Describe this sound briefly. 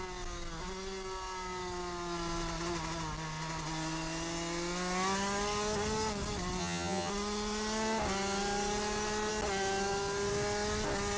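Honda RS125 two-stroke single-cylinder race engine at high revs, its pitch repeatedly climbing and dropping as the bike accelerates, shifts and slows.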